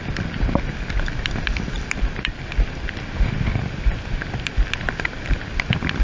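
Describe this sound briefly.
Rain.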